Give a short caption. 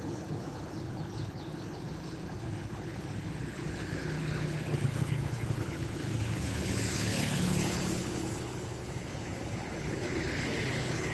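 Street traffic made up mostly of motor scooters and motorcycles, with an occasional car, passing over a steady low engine hum.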